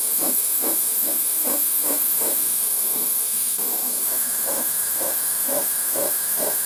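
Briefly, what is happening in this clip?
Airbrush spraying a flat black base coat.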